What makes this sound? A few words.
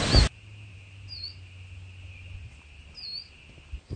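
birds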